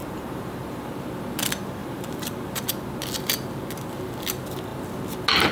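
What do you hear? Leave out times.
Table knife scraping peanut butter and jam onto bread slices, with a few sharp clicks of the knife and jar against a ceramic plate.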